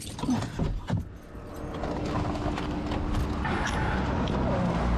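A few sharp clicks and knocks in the first second or so, then a car running steadily, its hum building up about two seconds in.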